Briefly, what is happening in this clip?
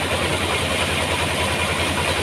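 Band sawmill running, its blade cutting lengthwise through a large trembesi (rain tree) log. A steady low machine hum sits under the hiss of the cut.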